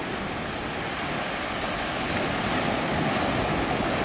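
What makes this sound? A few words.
ocean waves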